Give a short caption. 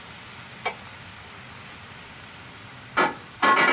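Metal utensil clanking against a skillet.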